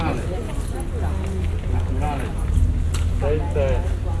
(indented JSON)
{
  "title": "Rione X Campitelli, Roma, Włochy - Water seller",
  "date": "2015-06-30 14:48:00",
  "description": "Men sells bottled mineral water to the people who go out of the Forum Romanum",
  "latitude": "41.89",
  "longitude": "12.49",
  "altitude": "34",
  "timezone": "Europe/Rome"
}